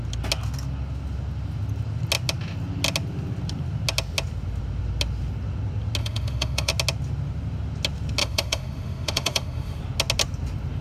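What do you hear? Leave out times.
City bus engine and road rumble heard from inside the bus, with frequent rattling clicks from loose interior fittings.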